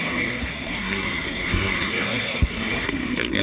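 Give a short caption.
KTM 200 XC two-stroke enduro bike's engine revving up and down under load.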